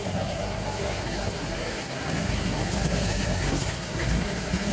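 Steady low engine rumble of an idling motor vehicle, growing slightly louder about halfway through.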